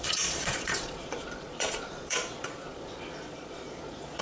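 A wooden spoon scraping and knocking against a stainless steel mixing bowl as cooked butternut squash cubes are pushed out into a soup pot: a series of light, irregular knocks and clatters, with a louder double clank near the end.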